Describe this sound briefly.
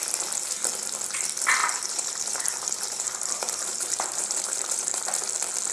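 Tomato pizza sauce sizzling steadily in a nonstick pan as it cooks down, with a wooden spatula scraping and knocking against the pan now and then as it is stirred.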